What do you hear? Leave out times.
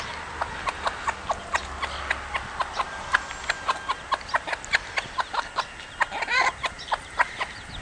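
A hen clucking and her baby chicks peeping as they peck at food, many short calls and sharp little sounds following one another throughout.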